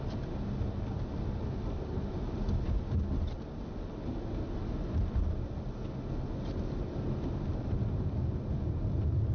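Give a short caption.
A car running, with a steady low rumble of engine and road noise and a few brief louder thumps.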